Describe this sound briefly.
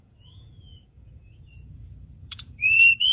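Caged tledekan gunung, a Cyornis blue flycatcher, singing two short phrases of clear whistled notes.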